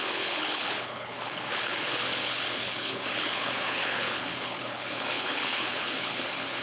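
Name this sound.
wood lathe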